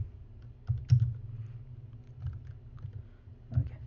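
Typing on a computer keyboard: a few separate keystrokes, irregularly spaced, as code is entered.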